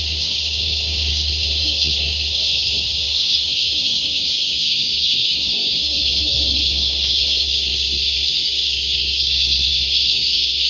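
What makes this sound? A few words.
insects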